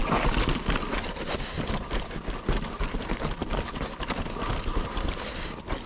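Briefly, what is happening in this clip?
Mountain bike ridden fast down a narrow dirt and rock singletrack: a steady rush of wind and tyre noise, broken by frequent knocks and rattles as the bike hits bumps.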